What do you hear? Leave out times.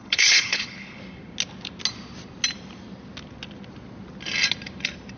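Metal clinks and clanks of steel bolts and hand tools being handled and set down on a concrete floor.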